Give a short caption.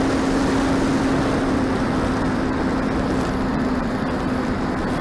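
Motor and propeller of a Skipper 700 mm FPV model plane, heard from its onboard camera in flight.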